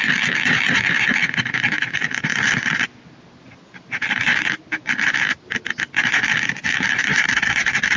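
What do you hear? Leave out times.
Thick paint being stirred and smeared with a thin stick.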